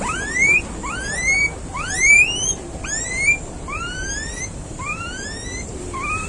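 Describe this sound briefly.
Guinea pig squealing as it is held down by hand.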